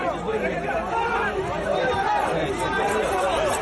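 A crowd of many voices talking and calling out over one another, with no single voice standing out.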